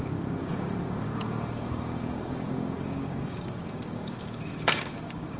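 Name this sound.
fishing reel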